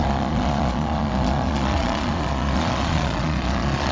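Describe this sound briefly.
Engines of a Vermeer BC1500 brush chipper and a Vermeer stand-on tracked mini skid steer running steadily and loudly, with the chipper taking in spruce branches.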